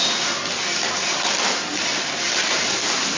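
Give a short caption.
Crumpled newspaper crinkling and rustling as it is unfolded and spread out by hand, in several short bursts of rustle.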